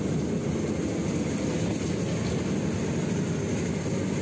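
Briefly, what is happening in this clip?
Outrigger fishing boat's engine running steadily.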